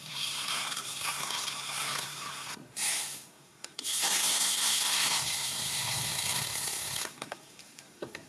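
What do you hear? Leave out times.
Spoon scooping hojicha tea powder from a bag and scraping and stirring it in a ceramic mug, a scratchy rubbing sound in several stretches.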